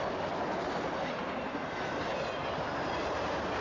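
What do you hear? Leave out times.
Freight train of autorack cars rolling past close by: a loud, steady noise of steel wheels running on the rails.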